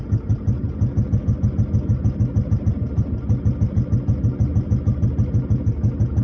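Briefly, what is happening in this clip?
Royal Enfield Bullet 500's single-cylinder four-stroke engine idling steadily.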